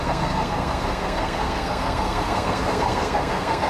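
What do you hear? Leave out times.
Shantui DH crawler bulldozer's diesel engine running steadily under load as it pushes sandy soil with its blade, with the clatter of its steel tracks.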